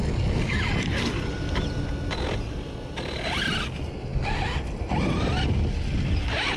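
Redcat Kaiju RC truck run hard at full throttle: its brushless motor whine rises and falls in several short bursts over a steady low rumble of tyres and drivetrain.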